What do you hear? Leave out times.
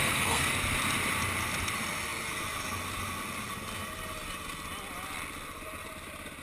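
Dirt bike engine running on a motocross track, heard through an on-board action camera together with wind rushing over the camera.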